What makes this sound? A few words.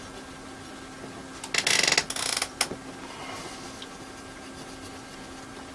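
cotton swab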